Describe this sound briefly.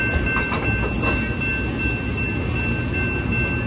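Amtrak passenger coaches rolling past at low speed, with wheel rumble and clatter and a steady high whine running through.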